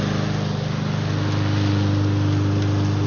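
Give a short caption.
Honda walk-behind push mower's single-cylinder engine running steadily under load as it cuts thick grass, heard from across the street.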